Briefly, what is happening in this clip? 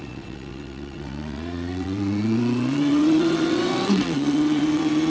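Honda CBR650F's inline-four engine pulling hard.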